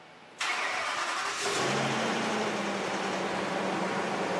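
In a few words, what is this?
vehicle engine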